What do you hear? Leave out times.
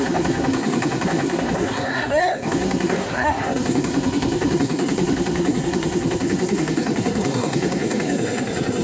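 Motorboat engine running steadily, a rapid even chugging, as the boat moves across the river.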